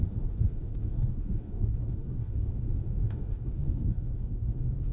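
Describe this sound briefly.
Wind buffeting the microphone of a camera riding along on a bicycle: a steady, loud low rumble, with a few faint ticks.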